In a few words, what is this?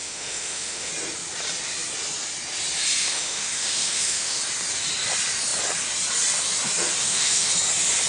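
steam locomotive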